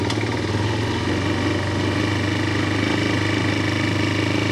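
Bashan Brozz 250 Recon dual-sport motorcycle's 250 cc engine running steadily as the bike pulls away from a stop and rolls along at low speed. One short click about a third of a second in.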